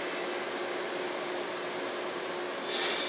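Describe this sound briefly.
A standing JR West 115 series electric train humming steadily with several fixed whining tones from its onboard equipment.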